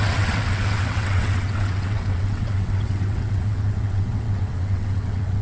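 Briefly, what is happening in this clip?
Water splashing and churning as an autonomous underwater vehicle drops off its launch ramp into the sea.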